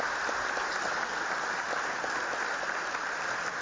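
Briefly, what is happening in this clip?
A large audience applauding.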